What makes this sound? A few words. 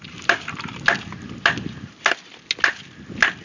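wood splitting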